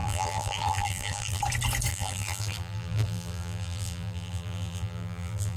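A paintbrush being rinsed in a jar of water: faint watery swishing and small clicks and taps against the jar for the first three seconds or so, then only a low steady hum.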